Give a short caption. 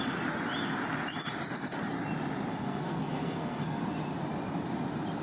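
Downy woodpecker chick begging for food from its nest hole, a rapid run of high, thin peeps kept up incessantly.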